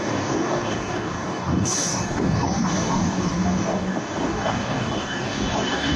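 Street traffic at a junction crossed by tram tracks: cars passing, with a thin, steady high squeal of tram wheels on the rails and a brief hiss about one and a half seconds in.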